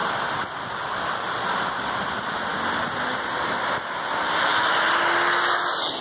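Road traffic: cars and a van passing at an intersection, a steady rush of engines and tyres that swells as a vehicle passes close about four and a half seconds in.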